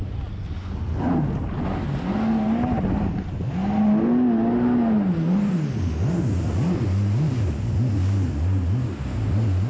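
Yamaha VX Cruiser jet ski's engine revving up and down while riding through rough chop. From about halfway through, the pitch swings up and down about once a second, over a steady rush of wind and water.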